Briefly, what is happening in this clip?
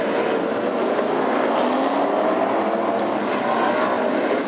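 Several BriSCA F1 stock cars' V8 engines racing together, their pitches rising and falling as the cars accelerate and back off.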